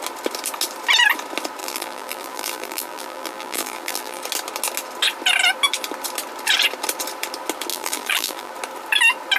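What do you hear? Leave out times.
Laptop's plastic bottom cover being pressed and snapped back into place, with many small clicks and taps and about six short, high squeaks.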